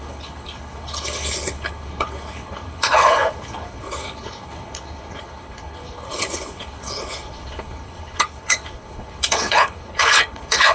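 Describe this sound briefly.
Person eating ramen: a dozen or so short separate bursts of slurping and chewing, with utensils clicking against the bowl.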